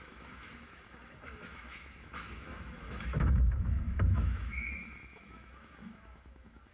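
Two heavy thuds about a second apart near the middle, from contact at the ice hockey goal close to the camera as players scramble in the crease. Faint arena crowd voices and skating noise run underneath.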